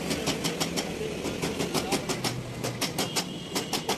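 Short runs of quick, sharp clicks as a screwdriver backs screws out of a plastic car headlight housing, over a steady low hum.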